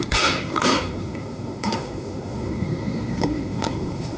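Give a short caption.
Blue plastic Blu-ray case being handled and snapped shut.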